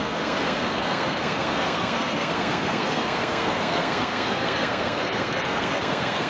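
Tsunami surge of churning floodwater rushing through town streets: a steady, unbroken roar of turbulent water.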